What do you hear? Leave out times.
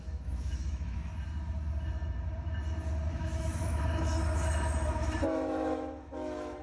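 Union Pacific diesel freight locomotives passing close with their engines running heavily and a multi-note air horn sounding several blasts.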